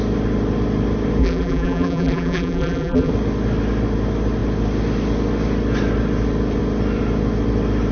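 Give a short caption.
Steady low hum of running equipment, with a few faint ticks.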